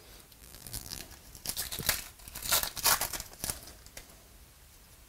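A foil wrapper of a 2018 Donruss Baseball card pack being torn open and crinkled by hand, a run of crackling tears and rustles from about a half to three and a half seconds in.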